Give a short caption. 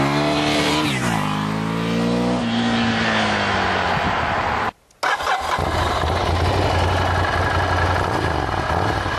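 Ducati Scrambler 800's air-cooled L-twin through a Termignoni exhaust, running at standstill and revved repeatedly, the revs rising and falling in long sweeps.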